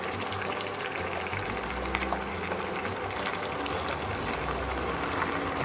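Raw chicken pieces sizzling in hot oil in a frying pan, a steady sizzle dotted with fine crackles and spits.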